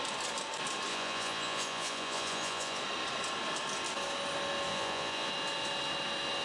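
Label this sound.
egg grading machine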